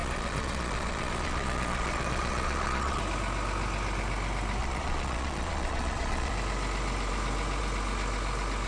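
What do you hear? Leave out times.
Mercedes-Benz OH1521 bus's rear-mounted turbo-intercooled diesel engine idling steadily, heard up close at its open engine compartment.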